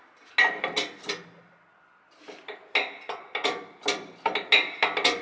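Metal-on-metal clinks and clanks of hand tools and parts being handled against a tractor's casing. They come as bursts of sharp strikes with a short ring, a quiet spell about halfway through, then a denser run of clinks near the end.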